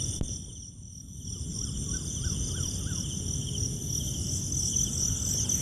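Night insect chorus: crickets trilling steadily at several high pitches. A single sharp click sounds about half a second in.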